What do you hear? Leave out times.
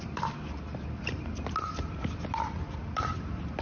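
Pickleball paddles striking a plastic pickleball back and forth in a rally.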